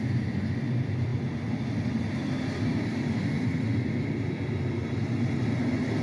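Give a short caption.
A freight train of loaded timber wagons rolling past close by: steady noise of wagon wheels running on the rails, with no let-up.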